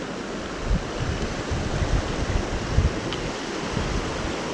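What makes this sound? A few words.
ocean surf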